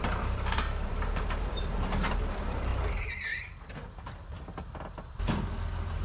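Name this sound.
bulldozer engine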